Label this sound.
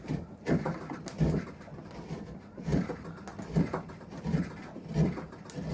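chisel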